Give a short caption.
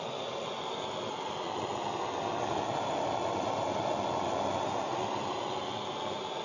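Clayton & Lambert brass pressurized blow torch burning with a loud, steady rushing noise from its burner, swelling slightly in loudness now and then.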